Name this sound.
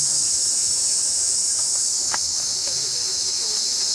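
insects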